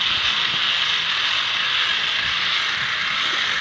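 Steady, even high-pitched hiss of background noise, with faint irregular low knocks underneath.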